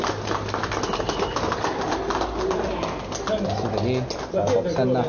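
A crowd applauding with many rapid claps, with people's voices talking over it.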